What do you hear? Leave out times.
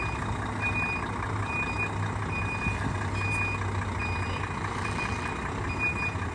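Volvo FH truck's diesel engine running as the tractor unit manoeuvres, with a couple of short hisses.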